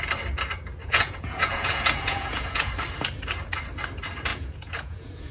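Light, irregular metallic clicks as a new axle nut is spun on by hand onto the threaded end of a CV axle at the wheel hub.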